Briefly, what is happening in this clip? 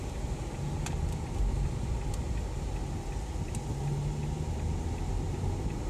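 Cabin noise of a Chevrolet Captiva on the move: a steady low rumble of engine and road, with a few brief sharp clicks.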